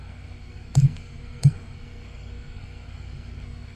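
Three computer mouse clicks between about one and two seconds in, as on-screen shapes are selected and dragged. A steady low hum runs underneath.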